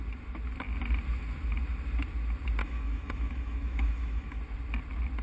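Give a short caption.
Wind rushing and buffeting over a camera mounted on a hang glider's wing in flight, a steady low rumble with a few sharp clicks now and then.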